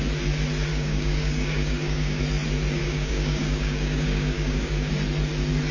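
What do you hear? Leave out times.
Steady electrical hum with a constant hiss: the background noise of a nest webcam's audio feed.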